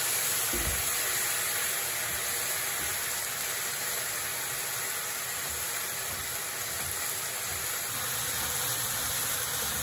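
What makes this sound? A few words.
frying pan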